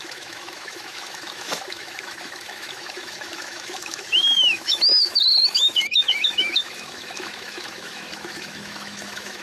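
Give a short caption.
Small stream trickling and splashing steadily.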